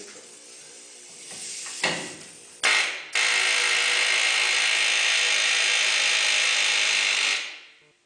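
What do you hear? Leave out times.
Pneumatic air hammer with a chisel bit hammering on the steel outer casing of a leaf-spring shackle hanger bushing, peeling its edge up to work it loose.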